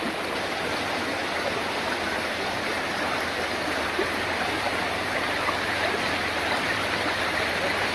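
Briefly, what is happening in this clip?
Shallow rocky river running over stones and riffles: a steady rushing of water.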